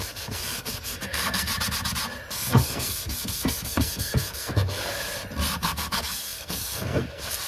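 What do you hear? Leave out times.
Foam sponge rubbing a finish over a wooden marquetry box lid in repeated quick strokes, a steady scrubbing friction sound.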